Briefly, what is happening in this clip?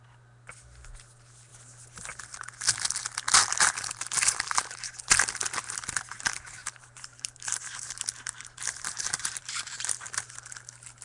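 A trading-card pack wrapper being torn open and crinkled: a few scattered small clicks.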